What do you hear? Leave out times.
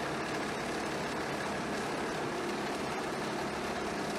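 Tractor engine running steadily and loud, close up, as the tractor drives with a hydraulic side-arm boom mower.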